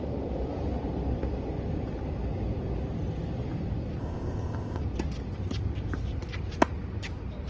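Tennis ball being hit back and forth: a few sharp pops of the ball off the racket strings and the court, the loudest about six and a half seconds in, over a steady low rumble.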